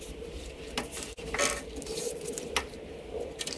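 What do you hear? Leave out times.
Light clicks and rattles of a rubber hose and its fittings being handled and pushed into place on a Honda CR-V's intake manifold by gloved hands.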